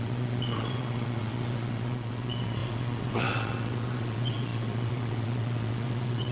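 A weight-stack chest press machine squeaking briefly with each rep, about every two seconds, over a steady low hum. One short louder rush of noise comes a little past halfway.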